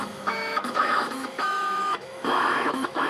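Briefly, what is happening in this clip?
Vinyl cutting plotter cutting sticker vinyl: the blade carriage moves back and forth in short runs, its motors whirring with whines that jump from pitch to pitch as the direction and speed change.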